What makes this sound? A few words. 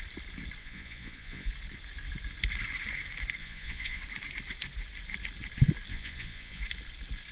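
speargun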